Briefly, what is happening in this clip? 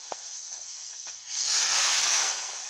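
Firework rockets going off: a fizzing, crackling fuse.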